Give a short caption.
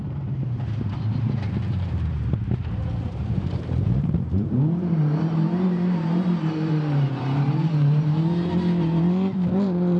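Rally car engine at full throttle on a gravel special stage: the note climbs, holds high with brief dips at gear changes.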